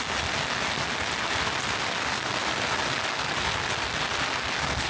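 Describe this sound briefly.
Steady rain falling on the street.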